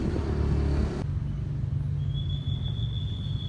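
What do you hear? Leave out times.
Engine and road rumble of a moving vehicle, heard while riding along.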